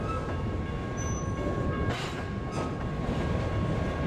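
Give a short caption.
A slow Southern Railway of BC freight train of loaded centerbeam lumber flatcars rolls past with a steady rumble and clatter of wheels and couplers.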